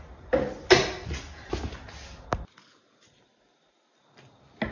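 A wooden Montessori buckle frame being handled: a cluster of light knocks and scrapes of wood as it is lifted and moved. The sound drops out for about two seconds around the middle, then a few more knocks come as it is set down on a wooden table.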